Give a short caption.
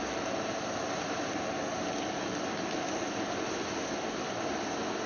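Wood fire catching in a metal fire pit, lit from fire-starter blocks: a faint steady hiss with a few light crackles.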